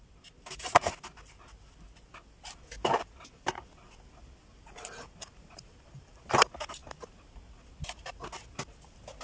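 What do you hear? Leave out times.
A pen scratching across corrugated cardboard in long, fast strokes as shapes are traced and lines ruled.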